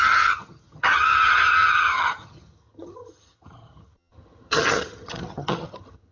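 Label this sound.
dog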